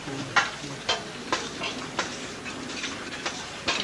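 Spoons clinking and scraping on plates as people eat: a string of sharp, uneven clicks about twice a second.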